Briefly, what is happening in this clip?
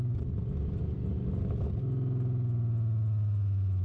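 Exhaust of a Corrado SLC's swapped-in 3.6-litre VR6 (BLV), breathing through a custom exhaust with a Magnaflow muffler, under way.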